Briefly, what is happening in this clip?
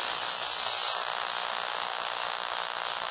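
Small electric motors and plastic gears of a remote-controlled Lego Technic model buzzing as it drives, over a steady hiss.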